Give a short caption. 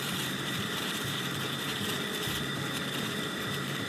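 Propane camp-stove burner running at full flame under a pot of water at a rolling boil: a steady hiss of the flame with the water bubbling.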